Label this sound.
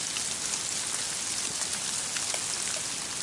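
snowfall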